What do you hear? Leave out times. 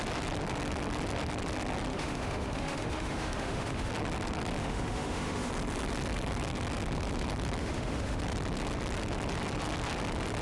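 Racing go-kart's small single-cylinder engine running hard at race speed, its note rising and falling slightly through the turns, with heavy wind noise on the microphone.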